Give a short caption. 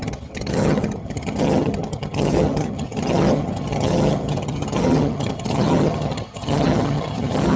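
Supercharged 426 Hemi of a 1969 Plymouth Barracuda drag car running loud and rough.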